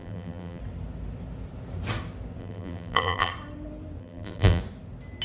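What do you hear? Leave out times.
A ceramic bowl clinking as it is put into a microwave oven.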